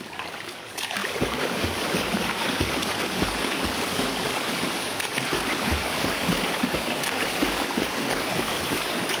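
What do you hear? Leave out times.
Water sloshing and splashing with irregular low thuds.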